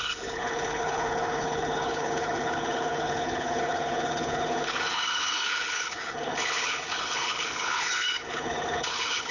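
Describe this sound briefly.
Benchtop band saw running steadily while its blade cuts through a double layer of KYDEX thermoplastic. The rasping cutting noise comes and goes in stretches as the piece is fed into the blade and turned.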